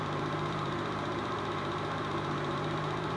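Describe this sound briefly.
Home-movie film projector running.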